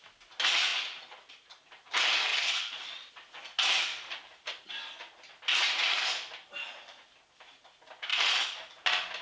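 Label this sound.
ball bearing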